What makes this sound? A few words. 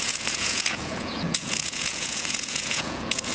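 welding arc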